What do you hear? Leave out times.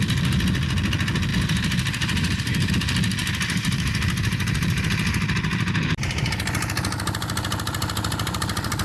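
A wooden fishing boat's inboard engine running steadily while under way, a low even thrum with no change in speed.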